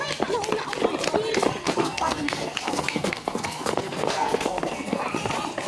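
A group of young people's voices shouting and calling out while they run, with many quick footfalls and knocks mixed in.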